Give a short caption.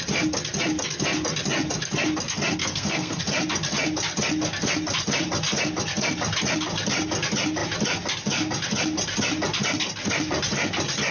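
Old black stationary diesel engine running steadily, with a fast, even mechanical clatter.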